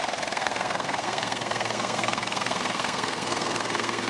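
Helicopter flying low past, its rotor giving a steady, fast chop.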